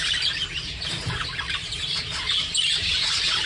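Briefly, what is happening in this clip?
A roomful of caged budgerigars chattering continuously: many high chirps and squawks overlapping without a break.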